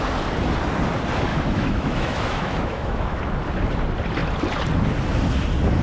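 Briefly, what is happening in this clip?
Wind buffeting the microphone with a steady low rumble, over ocean water washing and slapping around a fishing kayak on choppy sea.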